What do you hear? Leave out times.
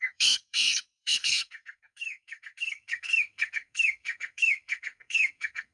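Male black francolin calling: a few loud, harsh notes.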